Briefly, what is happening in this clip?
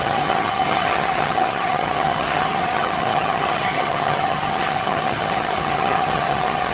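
Heidelberg GTO 52 sheet-fed offset printing press running at a steady pace: an even mechanical noise with a steady whine on top that does not change.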